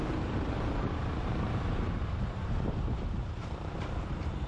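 Motorcycle engine running at riding speed, with wind rushing over the microphone. The engine eases off slightly a little past three seconds in.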